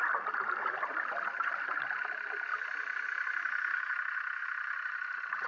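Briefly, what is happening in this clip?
Underwater scuba breathing.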